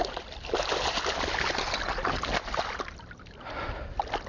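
Irregular splashing and sloshing of water as a hooked carp is brought in and landed at the river's edge, louder in the first three seconds.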